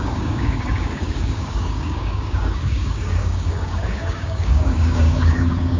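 Crickets chirping in a steady, high-pitched chorus with a fast pulsing trill, over a faint low rumble.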